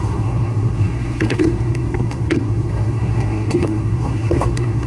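A few scattered light clicks and taps of plastic and small screws as the base plate of an Oreck XL-21 upright vacuum is handled and screws are set into it, over a steady low hum.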